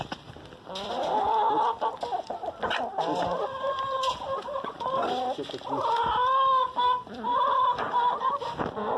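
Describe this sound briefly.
A flock of hens clucking and calling over one another, with a few sharp taps among the calls.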